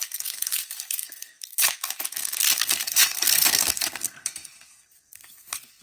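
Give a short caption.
A foil Pokémon TCG booster pack wrapper being torn open and crinkled.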